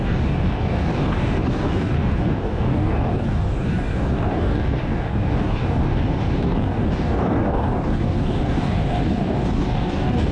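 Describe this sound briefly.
Steady, loud wind buffeting the microphone on a moving motorbike, with a faint engine hum underneath.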